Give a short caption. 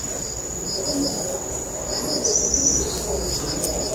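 Crickets chirping faintly.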